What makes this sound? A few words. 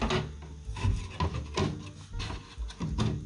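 motherboard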